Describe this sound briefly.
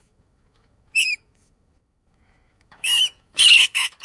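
Rats squeaking.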